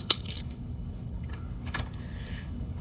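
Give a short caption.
Hand ratchet and socket turning a bolt out of the Honda CT90's frame.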